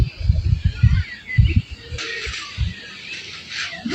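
Outdoor park ambience: irregular low rumbling of wind and handling on a phone microphone, with faint bird chirps and a soft hiss in the second half.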